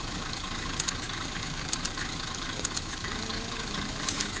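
Diesel engine of a Nanbu Jukan Railway railbus idling steadily, with sharp light ticks, often in pairs, every second or so.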